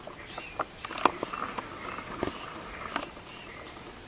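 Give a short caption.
Rainforest ambience: small high chirps repeating over a faint steady hum, with sharp knocks and thuds scattered through.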